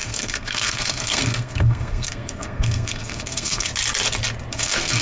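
Plastic and foil trading-card packaging crinkling and tearing in a dense, irregular run of rustles and rips as a box of football card packs is opened and handled.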